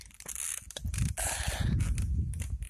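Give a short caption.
Low rumbling gusts and irregular crackling and rustling on a handheld phone's microphone, the kind of noise wind and handling make.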